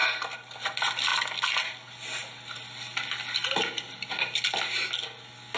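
A film soundtrack played over a hall's loudspeakers: an irregular run of small clicks, clatters and crackling rustles, as of crockery and pill packets being handled, over a steady low hum.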